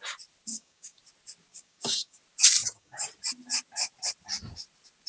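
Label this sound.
pencil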